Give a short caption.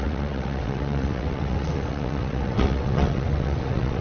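Inside a Kintetsu 6400-series electric train moving slowly out of a station, a low steady running rumble.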